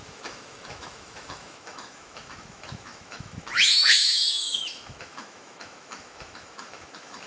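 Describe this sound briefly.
Lemur calls.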